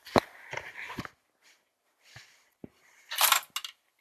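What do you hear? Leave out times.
Handling noises on a countertop: scattered clicks and taps with short rustles.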